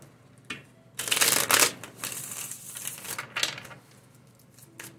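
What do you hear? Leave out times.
A deck of tarot cards shuffled by hand: a few loud swishes of cards sliding against each other.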